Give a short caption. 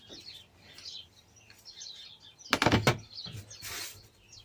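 Occasional knocks and clinks of a small metal lathe's parts being handled and taken apart.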